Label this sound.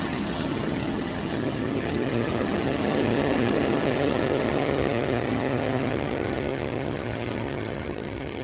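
race cars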